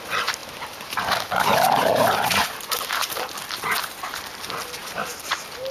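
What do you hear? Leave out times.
Two dogs at rough play on grass: scattered short scuffling noises.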